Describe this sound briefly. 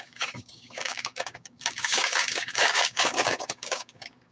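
A foil Magic.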